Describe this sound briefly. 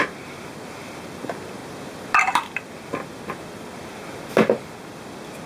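Plastic spatula scraping and tapping chopped onion out of a plastic bowl and a mini food chopper's bowl, with scattered irregular knocks and clinks as the chopper's blade and bowl are handled.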